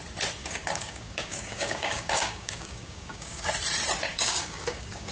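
Small plastic tool scraping and picking at pressed eyeshadow in a plastic toy makeup palette: a run of short scratchy clicks, with a longer scrape about three and a half seconds in.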